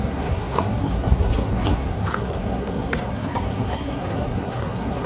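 English bulldog mouthing and smacking its lips, a scattering of short wet clicks over a low rumble.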